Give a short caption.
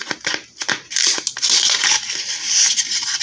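A cardboard cornstarch box being torn open and the paper wrapping inside peeled back and crumpled.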